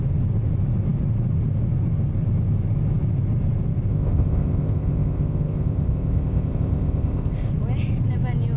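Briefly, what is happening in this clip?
Airliner cabin noise: a loud, steady low rumble of the jet engines and airflow, with faint voices in the cabin at times.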